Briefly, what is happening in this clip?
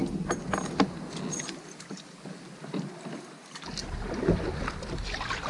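Light knocks and clicks of gear on a sit-on-top fishing kayak, over lapping water.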